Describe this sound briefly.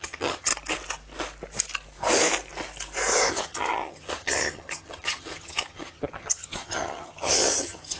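Close-miked crunching bites and chewing of raw red onion and braised meat, short crunches coming irregularly, one after another.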